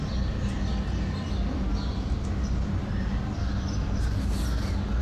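Steady low background hum, with faint short high-pitched sounds scattered through it.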